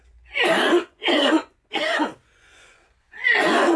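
A man coughing hard into his fist from a hit of cannabis smoke: three coughs in quick succession about a second in, then another near the end.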